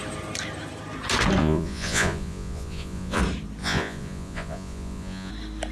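A balcony door being handled and shut: a few knocks and thuds, the loudest about one and a half seconds in and again about three and a half seconds in.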